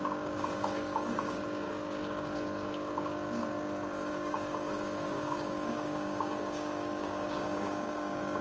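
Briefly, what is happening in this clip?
Nespresso Momento coffee machine brewing a capsule: its water pump hums steadily, with a fine crackle of coffee flowing into the cup.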